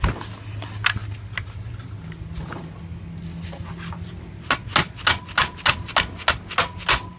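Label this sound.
hammer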